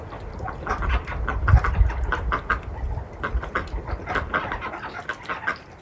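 Domestic poultry, runner ducks and hens, calling in many short, quick notes that start about half a second in. A low thump about one and a half seconds in is the loudest moment.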